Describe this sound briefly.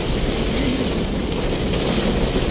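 Heavy rain beating on a moving car's roof and windshield, heard from inside the Daihatsu Terios cabin, over steady road and engine noise.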